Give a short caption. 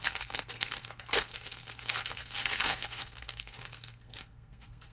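Plastic trading-card pack wrapper being torn open and crinkled by hand, with scattered sharp clicks and taps as the cards and packaging are handled.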